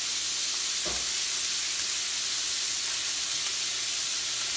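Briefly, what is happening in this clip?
Shrimp sizzling steadily as they fry in a stainless steel skillet, stirred with a spoon that scrapes and knocks sharply against the pan several times.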